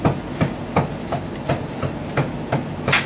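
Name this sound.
patting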